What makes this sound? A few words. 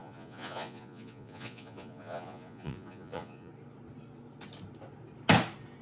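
chip packet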